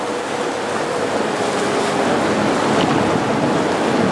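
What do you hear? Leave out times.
Venetian wooden water taxi under way: a steady engine drone with water rushing along the hull and wind buffeting the microphone.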